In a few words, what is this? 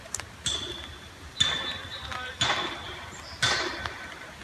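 footsteps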